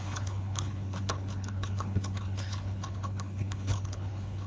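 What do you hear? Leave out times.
Hand screwdriver driving a small screw into the folding buckle's mounting hole.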